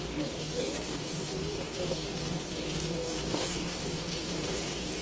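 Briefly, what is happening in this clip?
Chicken adobo simmering in a pan on an electric hob, a steady bubbling sizzle of the sauce.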